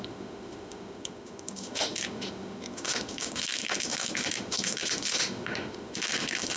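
Clear plastic wrapping around an XLR cable connector crinkling and crackling as it is cut and pulled open with small scissors: a quick, irregular run of crackles starting about two seconds in.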